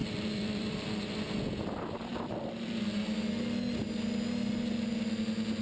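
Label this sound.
model aircraft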